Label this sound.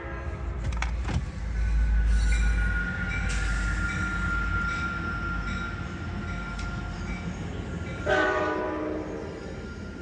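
train horn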